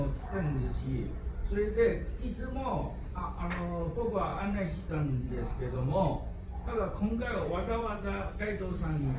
Ln., Gangshan Rd., Beitou Dist., Taipei City - Japanese conversation
On the phone in the room, and use of Japanese conversation, Binaural recordings, Sony PCM D50 + Soundman OKM II
Taipei City, Taiwan, 28 November 2012, ~14:00